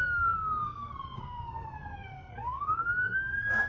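A siren wailing: its pitch falls slowly, then about two and a half seconds in it sweeps quickly back up, over the low steady rumble of the car.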